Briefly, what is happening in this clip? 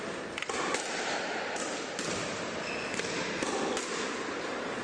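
Squash rally.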